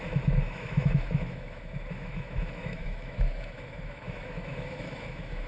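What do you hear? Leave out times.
Dirt bike being ridden over a rocky trail, heard from a camera mounted on the bike: the engine runs under uneven low rumbles and thumps from the rough ground.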